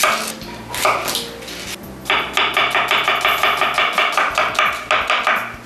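Kitchen knife slicing a red onion thinly on a wooden cutting board: two separate cuts first, then a quick, even run of knife knocks on the board, about six a second, for some three seconds.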